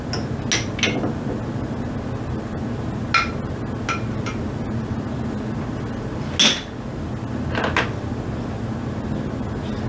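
Shot glasses clinking and knocking against a glass jar and the table as they are handled and dropped into a jar of Guinness for a double Irish car bomb: a string of sharp glassy clinks with a brief high ring, the loudest knock about six and a half seconds in.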